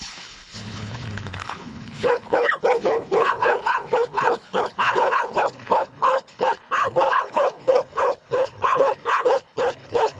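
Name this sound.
dog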